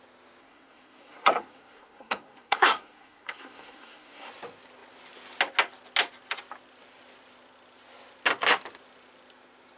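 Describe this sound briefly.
Irregular metallic clinks and clatters of hand tools and metal engine parts being handled and set down, about fifteen in all.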